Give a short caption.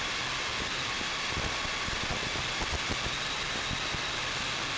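MJX X101 quadcopter's motors and propellers whining steadily over a loud rushing noise, the pitch shifting slightly as the throttle changes.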